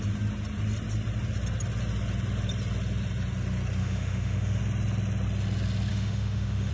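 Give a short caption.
Heavy bulldozer diesel engine working under load.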